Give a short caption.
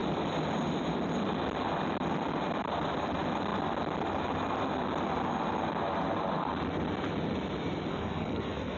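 Small single-engine propeller plane's engine and propeller running steadily, heard from inside the cockpit as the plane rolls along a dirt airstrip, with a low rumble underneath.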